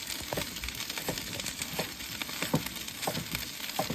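Food frying in lard in a pan: a steady sizzle with scattered sharp pops and light clinks.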